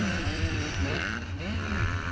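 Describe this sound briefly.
Pack of 85cc two-stroke motocross bikes held at high revs on the starting line.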